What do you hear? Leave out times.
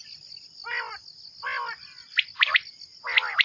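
Common quail calling over and over.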